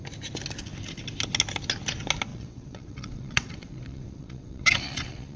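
Light plastic clicks and scrapes of a diversity receiver module being pushed into the module bay of a pair of Fatshark FPV goggles: a flurry of small taps over the first couple of seconds, a single click about three and a half seconds in, and a louder rustle about five seconds in.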